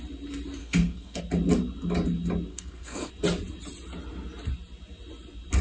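A torque wrench with socket and extension working the crankcase bolts: faint scattered clicks and taps, then a quick run of ratchet clicks near the end.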